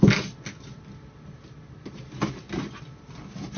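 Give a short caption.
Kittens scrambling on and inside a cardboard box, making irregular scuffs and knocks of paws and bodies against the cardboard.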